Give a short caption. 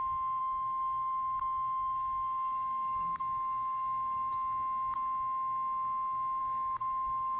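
NOAA Weather Radio warning alarm tone.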